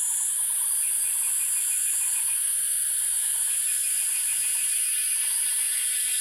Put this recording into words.
In the woods, Cicadas cry, Bird sounds, Zoom H2n MS+XY